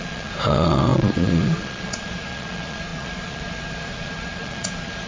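Three faint, sharp computer-mouse clicks spaced a couple of seconds apart, made while an on-screen object is being dragged and resized. About half a second in there is a brief low murmur of a man's voice, and a faint steady high whine runs underneath.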